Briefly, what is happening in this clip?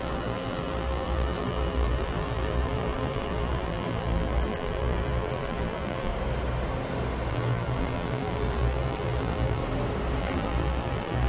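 Taiwan Railway DR1000 diesel multiple unit pulling slowly out of a station, its diesel engines running steadily with a low rumble and a steady hum.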